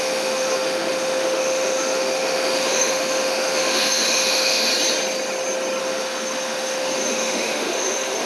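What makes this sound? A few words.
carpet cleaner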